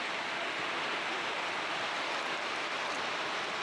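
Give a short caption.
Heavy rain in a storm by the sea: a steady, even hiss with a few faint sharp ticks.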